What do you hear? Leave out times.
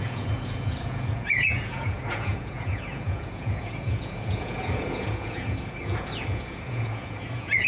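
Songbirds, red-whiskered bulbul among them, chirping and calling: many light chirps.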